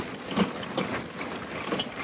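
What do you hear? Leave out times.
Big chunks of ash-wood lump charcoal poured from a sack onto the charcoal grate of a steel kettle grill: a dense clattering rattle of many lumps knocking together and against the metal.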